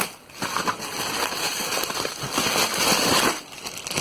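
Bubble wrap and plastic packaging crinkling and rustling as a hand rummages through a cardboard box. There are scattered small crackles, and the rustle grows louder near the end.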